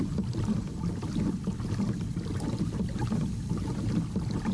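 Hobie Outback pedal-drive kayak under way, giving a steady, choppy rushing noise as it moves across the water.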